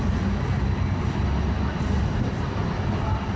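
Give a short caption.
Hong Kong double-decker electric tram running along its street track, a steady low rumble of wheels and motor heard from the upper deck, with road traffic around it.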